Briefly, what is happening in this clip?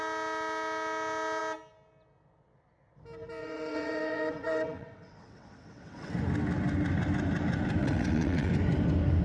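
Broad-gauge diesel locomotive horns sounding a chord of several tones.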